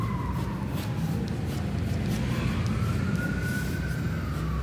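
Emergency vehicle siren wailing slowly, falling then rising again once over a few seconds, under the soft scratching of a pencil shading on paper and a steady low rumble.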